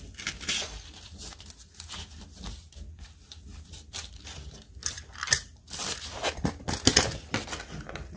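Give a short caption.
Crinkling and tearing of a cardboard packaging insert and clear tape as hands pull free the string ties holding a toy set. It is an irregular string of crackles, scrapes and clicks.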